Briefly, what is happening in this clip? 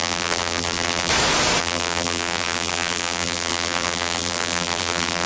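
Steam jet hissing steadily from a Jetvac Major steam vacuum cleaner's hand tool as it blasts an air-conditioning coil's cooling fins.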